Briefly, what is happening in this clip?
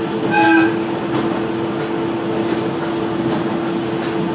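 Steady drone of a KiHa 120 diesel railcar under way, heard from inside the car: engine and running gear humming with rolling noise from the rails.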